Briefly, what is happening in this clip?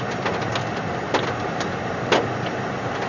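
Steady low hum of a car running, heard from inside the closed cabin. Scattered sharp clicks stand out above it.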